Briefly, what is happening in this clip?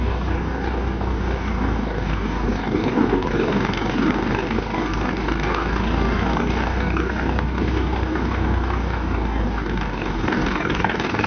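Engine of a 1917 Holt 120 crawler tractor running steadily as the tractor moves under its own power, a deep low throb that swells and eases in long stretches.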